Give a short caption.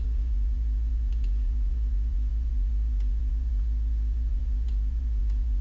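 Steady low electrical hum, with faint irregular clicks of a computer mouse as vectors are drawn in Paint.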